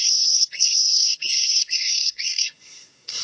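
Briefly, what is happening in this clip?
HB Calls reference 83 wounded-bird predator call, sounded by sucking air through its wooden end while rasping the throat.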